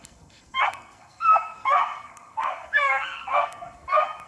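Hare hounds baying while running a hare's track: about eight short, pitched bawls in quick succession, the sign that the pack is on the scent.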